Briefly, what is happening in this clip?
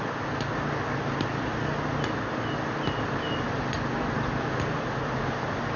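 Small pickaxe striking the ground in a steady rhythm.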